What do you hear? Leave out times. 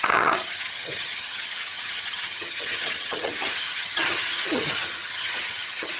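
Boiled macaroni sizzling in hot oil and masala in an iron kadhai while a metal spoon stirs it, scraping and clinking against the pan.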